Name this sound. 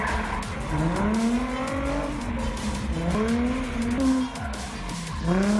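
drift car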